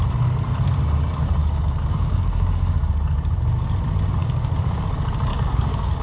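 Motorcycle engine running steadily while riding at a slow, even pace, heard from on board.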